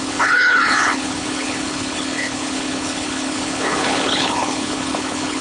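A single short mewing animal call about half a second in, rising then falling in pitch, over a faint steady hum.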